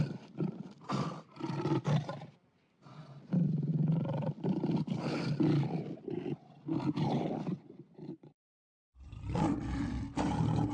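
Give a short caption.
Lions roaring and growling.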